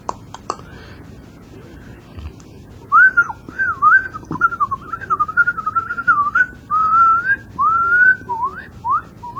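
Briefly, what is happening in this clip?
A person whistling: a wavering, held tune.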